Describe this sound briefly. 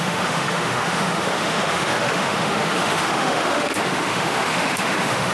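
Waves breaking on a sandy shore.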